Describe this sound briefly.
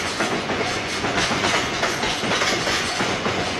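Departing freight train's wagons rolling past, with a continuous clickety-clack of steel wheels over rail joints and points.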